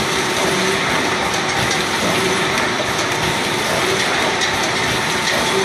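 Eye drop filling, plugging and capping machine running steadily: a continuous mechanical running noise with a faint steady hum and fine ticking.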